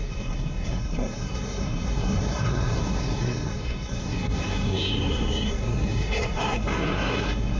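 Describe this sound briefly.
Car horns honking among a crowd's voices and vehicle noise.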